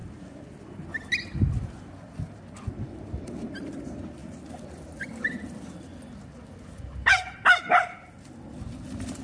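Puppies at play, giving a few short high-pitched yips and then three quick, loud barks about seven seconds in.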